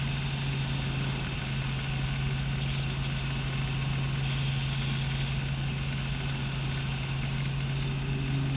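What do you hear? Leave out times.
Light helicopter in flight, heard from inside the cockpit: the engine and rotors make a steady, even drone with a strong low hum and a thin high whine.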